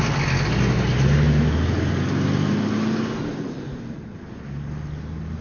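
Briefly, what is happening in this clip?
Diesel vehicle engine running.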